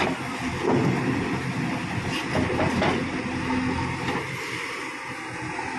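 Diesel engines of a JCB 3DX backhoe loader and a tractor running steadily, with a few sharp clanks and thuds as the backhoe's bucket dumps mud into the tractor's trailer, the loudest about half a second in and more around two and a half seconds in.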